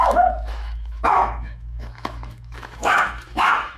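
A small dog barking at close range: about four short barks, the last two close together.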